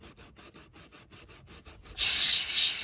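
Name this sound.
steam cleaner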